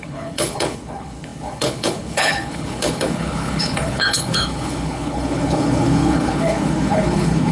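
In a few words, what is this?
metal tapping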